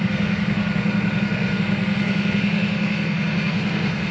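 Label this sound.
diesel locomotive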